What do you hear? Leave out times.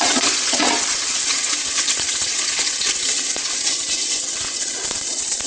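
Chopped onions sizzling in hot oil in a nonstick frying pan, with a steady frying hiss, stirred now and then with a wooden spatula that gives a few short scrapes and taps against the pan.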